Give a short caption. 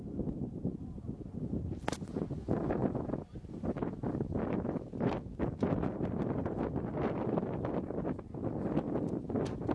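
Wind buffeting the camera's microphone in gusts, a rough rumbling noise that swells and eases, with crackles through it.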